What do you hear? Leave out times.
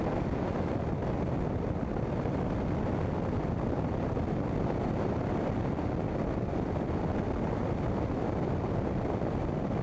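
Steady, loud rush of wind and engine noise from a Grumman single-engine light plane climbing out just after takeoff, heard through a camera mounted outside under the wing.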